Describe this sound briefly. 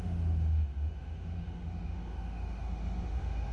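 Car engines rumbling and revving as cars pull away and accelerate through a concrete parking garage.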